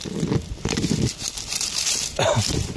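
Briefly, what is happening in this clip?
Dry grass and pine-needle litter crackling and tearing as a knife cuts at ground level and feet shift over it, with a few sharp snaps.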